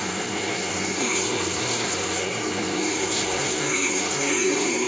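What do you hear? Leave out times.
A motor-driven machine running with a steady, even hum.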